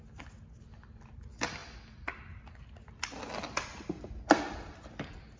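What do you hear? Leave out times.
Scattered sharp clicks and knocks of a car turner's drive motor and wheel assembly being handled and shifted into place.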